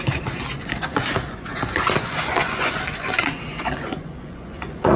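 Cardboard knife box being opened: flaps and paper packaging rustling and scraping as a knife in a leather sheath is slid out, with a single sharp knock about five seconds in.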